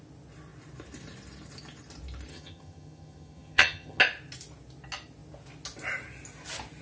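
A large clam shell and a wooden pick clinking against a ceramic plate: two sharp clinks about three and a half seconds in, then several lighter knocks and clicks.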